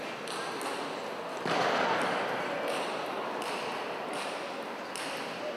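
Table tennis ball being struck back and forth in a rally: a steady run of light clicks, under a second apart. A sudden burst of crowd noise comes in about one and a half seconds in and fades away.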